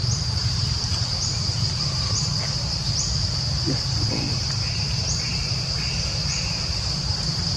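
Forest insects droning steadily at a high pitch, with short rising chirps repeating over it about once a second, over a low steady rumble.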